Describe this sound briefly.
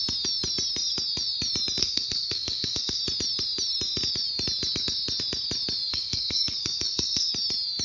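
A firework going off continuously: a dense stream of crackling pops with many overlapping whistles, each falling in pitch.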